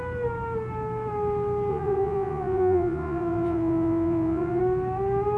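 Moog Theremini playing its classic theremin voice with pitch correction on. A held tone around C5 steps down note by note to about E4 near the middle, then steps back up to C5, like a scale played down and up by hand.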